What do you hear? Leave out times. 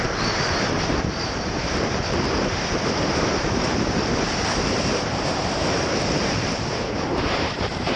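Strong wind rushing over the microphone of a skier's body-worn camera at speed, mixed with skis scraping over packed, groomed snow.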